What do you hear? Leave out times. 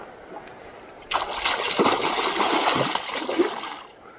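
A hooked Atlantic salmon thrashing at the surface close in, in two bouts of splashing.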